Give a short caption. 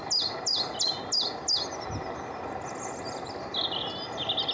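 Common chiffchaff singing.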